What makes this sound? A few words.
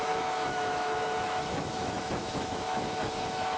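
combine harvester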